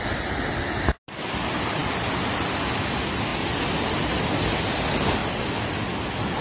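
Steady rush of ocean surf from breaking waves, cut off for an instant about a second in and again just before the end.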